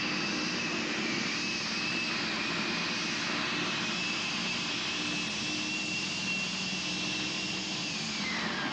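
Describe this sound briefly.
Modified pulling tractor's engine running at full power as it drags the weight sled down the track.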